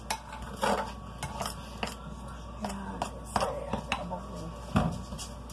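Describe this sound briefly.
A spatula scraping and knocking against a glass mixing bowl of frosting, with scattered clinks and taps of utensils and small items set down on a countertop. Several louder knocks stand out among the light clatter.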